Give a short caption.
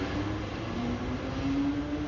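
Paris Métro MF67 train pulling out and picking up speed, its motors whining in a steadily rising pitch over wheel and rail noise. Later it keeps running with wheel squeal and clatter on the track.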